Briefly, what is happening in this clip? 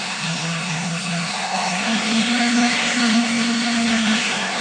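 Handheld rotary tool clamped in a vise, running steadily with a polishing wheel as brass cartridge-case lighter parts are buffed against it. Its motor whine shifts slightly in pitch now and then.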